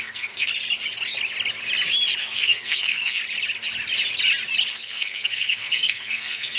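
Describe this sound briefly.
Budgerigars in a caged colony chattering continuously, many birds calling at once in a dense stream of quick high chirps and squawks.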